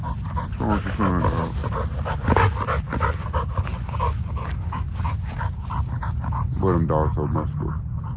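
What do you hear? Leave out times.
An XL American bully dog panting close by, a quick, steady run of breaths.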